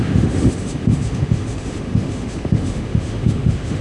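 Marker pen writing on a whiteboard: a faint run of short squeaky strokes and light taps as a word is written out.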